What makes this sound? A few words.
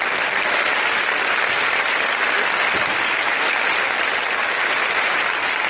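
applause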